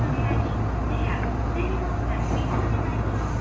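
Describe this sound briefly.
Running noise of an Odakyu 8000-series electric train heard in its driver's cab: a steady low rumble of wheels on rail.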